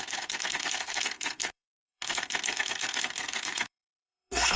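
Typewriter key clicks: rapid runs of sharp strikes, several a second, in two bursts with a short silent pause between. Near the end a broad noise swells up.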